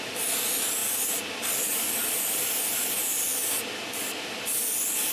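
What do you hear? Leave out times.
Airbrush spraying thinned paint: a steady hiss of air with many brief breaks.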